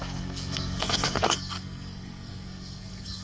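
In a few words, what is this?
engine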